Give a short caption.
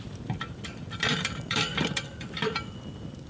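Sharp metallic clinks and knocks from a Petromax FT6 cast iron Dutch oven, its lid and wire bail handle against the steel grill, as it is set over the campfire and embers are piled on its lid. About a dozen strikes at uneven intervals, several ringing briefly.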